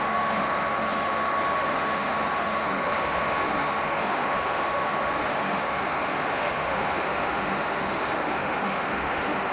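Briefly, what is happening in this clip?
Steady hiss and hum of a stationary Comeng electric suburban train, its air-conditioning and auxiliary equipment running, with a faint steady whine and a low hum.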